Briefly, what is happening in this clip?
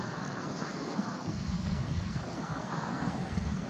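Steady outdoor wind and water noise with soft swells.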